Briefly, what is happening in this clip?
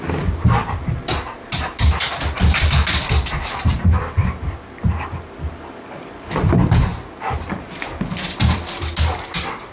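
A bullmastiff-rottweiler cross dog chasing a spot of reflected light, its paws and claws scrabbling on the rug and floor in three flurries of rapid scratching, with whining and a few barks.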